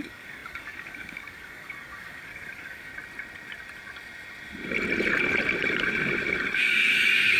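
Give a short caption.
Scuba diver breathing through a regulator underwater.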